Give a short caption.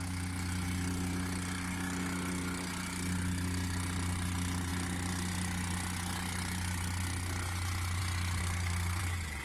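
Petrol-engined vibratory plate compactor running steadily as it compacts the sand base for paving slabs.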